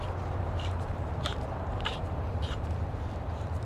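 Double-ended chamfer tool being turned by hand on the end of a polyethylene gas pipe, its blade shaving the plastic with a short scrape about every two-thirds of a second; two scrapes near the middle are sharper.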